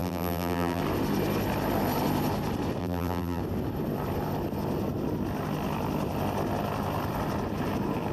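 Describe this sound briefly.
Westland Whirlwind rescue helicopter hovering and manoeuvring low, its rotor and engine running steadily.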